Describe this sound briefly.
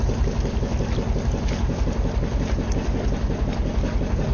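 Small boat engine running steadily, a rapid, even low pulsing.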